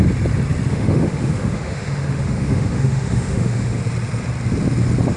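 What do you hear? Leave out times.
Several small cruiser motorcycles riding past one after another at low speed, their engines running with a steady low drone.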